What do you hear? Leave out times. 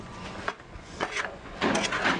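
Aluminium foil crinkling and rustling as roast pork is handled in a foil-lined container, with several sharp knocks and clicks scattered through.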